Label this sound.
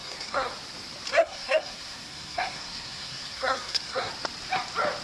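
dog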